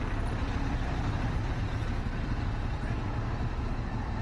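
Loud, steady street noise while moving with a crowd: a heavy deep rumble under a dense hiss, with voices mixed in and a bus alongside.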